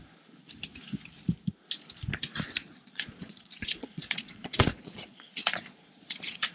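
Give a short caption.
Footsteps crunching irregularly on a rocky, gravelly trail during a steep uphill climb.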